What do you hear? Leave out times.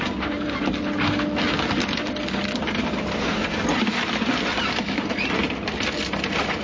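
Hyundai excavator's diesel engine and hydraulics running, heard from inside the cab, with continual cracking, crunching and splintering of broken house framing and boards as the bucket and thumb grab and crush the debris.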